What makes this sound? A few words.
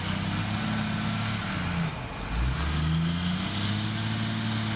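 truck engine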